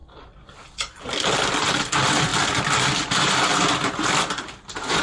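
A click about a second in, then a plastic snack wrapper crinkling as it is handled for about three seconds.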